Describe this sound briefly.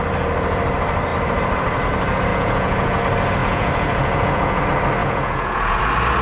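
Heavy diesel engine idling steadily.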